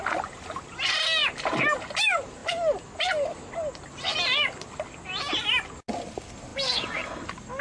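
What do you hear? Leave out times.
A small domestic animal's whining cries.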